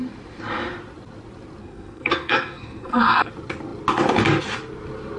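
Plastic skincare jars and bottles being handled: clusters of clicks and knocks about two seconds in and again around three and four seconds, as lids are worked and containers set down.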